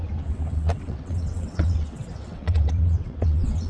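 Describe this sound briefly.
Light, scattered metal clicks of a 6 mm Allen wrench turning the seat screws of an electric dirt bike. Birds chirp in several short bursts over a steady low rumble.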